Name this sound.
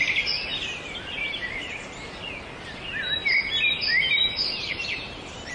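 bird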